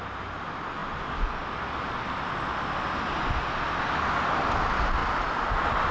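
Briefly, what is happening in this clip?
Road traffic going by: a steady wash of tyre and engine noise that swells and fades.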